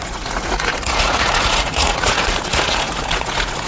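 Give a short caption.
Sheets of paper rustling and crinkling as sandwiches are folded up in them, with a few small taps on the worktop.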